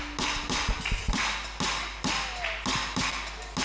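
A steady beat of sharp percussive hits, a little more than two a second, without the full band playing.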